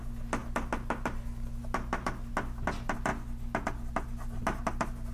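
Chalk writing on a blackboard: a quick, irregular run of sharp taps and short strokes as the chalk strikes and drags across the board.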